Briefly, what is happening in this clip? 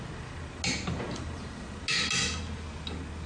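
Torque wrench tightening the clutch pressure-plate bolts on a Honda Civic flywheel to 19 foot-pounds: irregular sharp metallic clicks and clinks, several in quick pairs.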